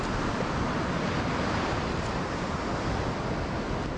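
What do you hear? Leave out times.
Ocean surf washing onto a sandy beach, a steady even rush.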